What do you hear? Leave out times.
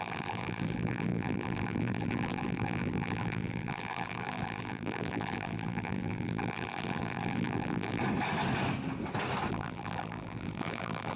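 Kobelco SK200 excavator breaking rock with a hydraulic breaker attachment: the engine running under load with the rapid, continuous hammering of the breaker, which eases off briefly a few times.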